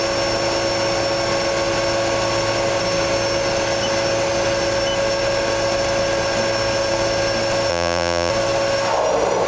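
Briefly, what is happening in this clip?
De Havilland Canada DHC-3 Turbo Otter's turboprop engine and propeller running steadily, heard from inside the cabin, with a high turbine whine over the propeller noise.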